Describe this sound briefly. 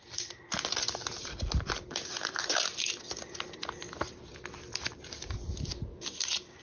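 Clear plastic card sleeve crinkling and crackling as a trading card is handled and slid into it, in irregular rustles and clicks.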